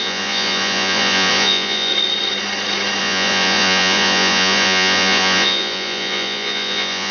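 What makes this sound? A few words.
metal lathe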